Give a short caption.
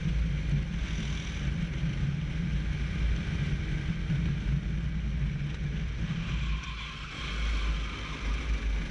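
Onboard sound of a racing kart being driven at speed on a wet track: the kart's engine running under load, mixed with wind and road noise on the onboard microphone.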